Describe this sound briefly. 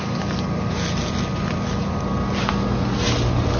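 Trane XR heat pump outdoor unit running in heating mode: a steady low hum from the compressor and condenser fan.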